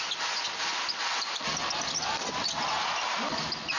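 Basketball game on court: a ball being dribbled on the hardwood floor amid short, high sneaker squeaks and steady arena noise.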